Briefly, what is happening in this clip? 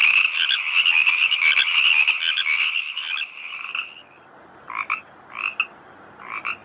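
Frogs calling.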